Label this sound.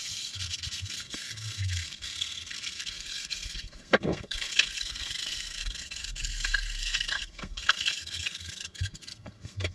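rubbing on wood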